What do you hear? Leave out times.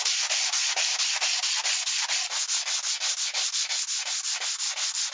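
Abrasive hand-rubbing on the flat steel soleplate of an old charcoal iron, sanding it toward a smooth finish.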